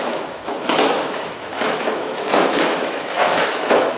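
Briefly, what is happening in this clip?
White latex modelling balloons rubbing against each other as a twisted 260 balloon is pressed into place among the round balloons of a balloon swan. It comes as a string of irregular rubbing strokes.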